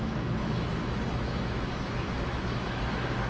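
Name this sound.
finch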